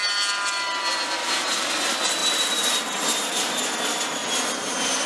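Cessna 680 Citation Sovereign's twin Pratt & Whitney Canada PW306 turbofans at climb power just after lift-off in a touch-and-go. The jet roar is loud, and a high whine over it falls steadily in pitch as the jet passes and climbs away.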